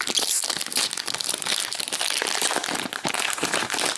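Foil wrapper of an Upper Deck hockey-card pack crinkling as it is pulled open by hand, a dense run of sharp crackles.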